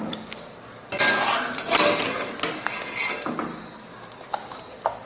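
Wire skimmer scooping blanched tomatoes out of a pot of hot water: water splashing and dripping with metal clinks against the pot, loudest about one and a half seconds in, then a few light taps.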